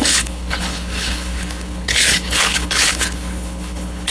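Steel trowel scraping wet mortar into and across a brick joint: a short scrape at the start, three quick strokes about two seconds in, and another near the end.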